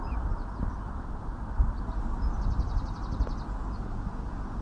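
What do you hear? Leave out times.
Wind noise rumbling on the microphone, with faint bird calls over it.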